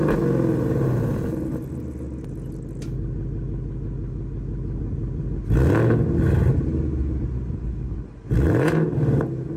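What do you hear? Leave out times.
Ford Mustang Mach 1's 5.0-litre V8 starting up through a Steeda X-pipe and the factory active exhaust.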